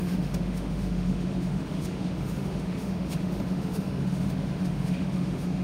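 Origami paper being folded and creased by hand: faint scattered crinkles and soft clicks over a steady low hum.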